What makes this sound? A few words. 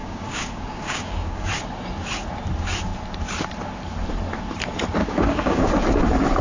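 pet brush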